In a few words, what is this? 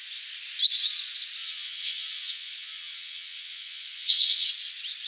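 sparrow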